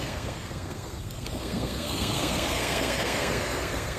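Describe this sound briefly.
Small waves washing on a sandy shore.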